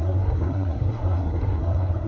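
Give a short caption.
Motorcycle running along at road speed under a heavy, steady low rumble.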